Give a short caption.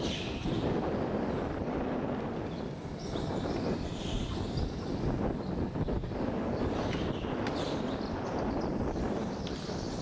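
Go-kart being driven hard around an indoor track, heard from a camera mounted on the kart: a continuous rough rumble and rattle of the kart, with several short high squeals from the tyres sliding through the corners.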